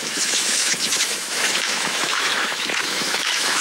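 Classic cross-country skis sliding and scraping in groomed snow tracks, with ski poles planted in the snow, making a repeated, uneven swishing and crunching.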